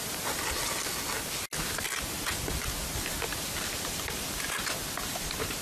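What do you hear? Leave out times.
Scattered light clicks and rustles of nylon line being pulled through holes in a cut rubber tyre cone and handled by hand.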